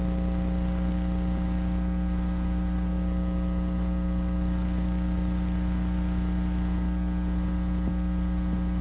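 Steady low electrical mains hum from the church's sound system, unchanging, with a faint hiss behind it.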